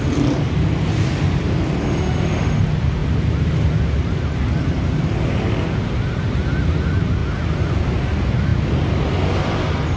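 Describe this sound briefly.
Heavy road traffic running steadily as a constant low rumble of engines and tyres.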